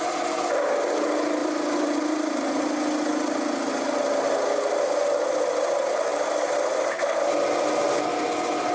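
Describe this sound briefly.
Milling machine spindle running as a twist drill cuts a blind hole into 4140 steel, a steady machine hum with cutting noise.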